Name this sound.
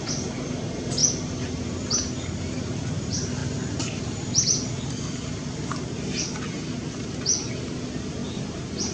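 bird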